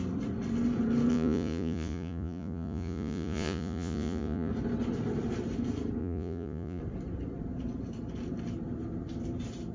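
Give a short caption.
Steady low rumble of city traffic.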